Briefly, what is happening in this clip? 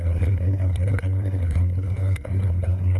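Steady low rumble of riding noise from a seat-post-mounted GoPro Hero 2 on a moving bicycle: wind and road vibration over wet pavement.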